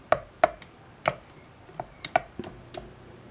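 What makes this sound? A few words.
debubbler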